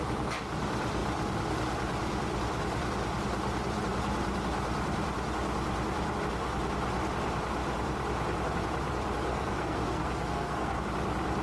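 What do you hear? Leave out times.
1949 Maytag AMP automatic washer in its final spin: the motor and spinning tub make a steady mechanical hum.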